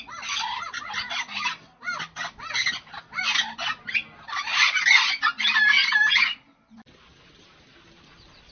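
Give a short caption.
Several birds chirping and calling in quick, overlapping runs of high notes.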